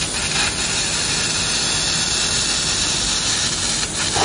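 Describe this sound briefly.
AKJ1325F-2 fiber laser cutting machine cutting sheet steel: a steady, high hiss of the assist gas blowing from the cutting head's nozzle through the cut.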